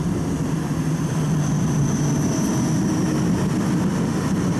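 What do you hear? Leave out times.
Siemens Combino low-floor tram running, heard from inside: a continuous rumble of wheels on the rails, with the electric drive whining in tones that rise, hold and fall as the tram speeds up and slows.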